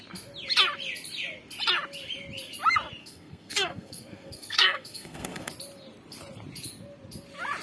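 Grey francolins calling: a loud, sharp, sweeping chirp about once a second over a softer low note that repeats underneath, with a brief flutter of wings about five seconds in.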